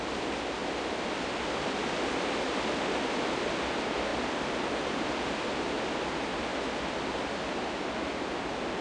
wind forest through trees around mic in waves cool movement
recorded with Sony PCM-D50, Tascam DAP1 DAT with AT835 stereo mic, or Zoom H2
around, cool, forest, mic, movement, through, trees, waves, wind